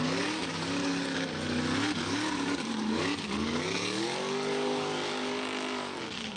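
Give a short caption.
Mega mud truck engines revving hard in a mud bog, the pitch swinging up and down again and again as the throttle is worked, over the steady running of several trucks.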